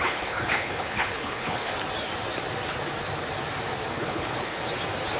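Outdoor ambience: a steady high insect drone, with a bird giving short high chirps in groups of two or three a few seconds apart.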